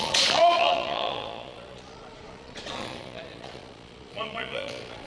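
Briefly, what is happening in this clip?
Longsword fencing bout.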